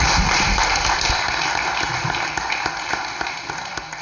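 Audience and panelists applauding, the clapping growing steadily fainter.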